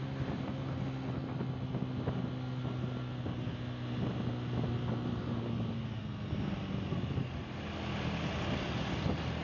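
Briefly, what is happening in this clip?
Motorcycle engine running steadily under way, with wind on the microphone.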